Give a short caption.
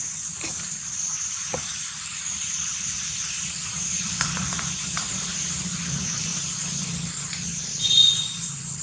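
Steady, high-pitched chorus of insects, slightly wavering, with a few faint clicks and rustles.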